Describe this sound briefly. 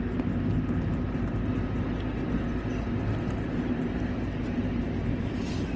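Steady low rumble and hum of a moving vehicle, heard from inside its cabin.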